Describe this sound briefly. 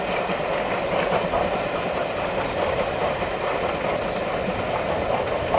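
Steam-hauled passenger train running past behind a GWR Large Prairie 2-6-2T tank engine, the coaches' wheels clattering steadily over the rail joints.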